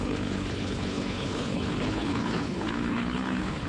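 Kawasaki dirt bike's single-cylinder engine running under way, its revs dipping and then climbing again about two and a half to three seconds in.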